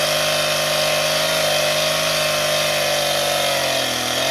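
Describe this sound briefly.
STIHL MS 251 Wood Boss two-stroke chainsaw running at full throttle while cutting into a tree trunk, its engine speed dipping briefly several times under load.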